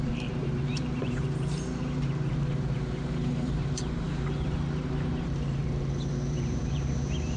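Bass boat's bow-mounted electric trolling motor running with a steady hum, with faint bird chirps over it.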